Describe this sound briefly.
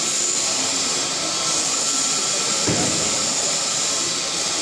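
Overhead-drive sheep-shearing machine running steadily, the handpiece whirring as it cuts through the fleece.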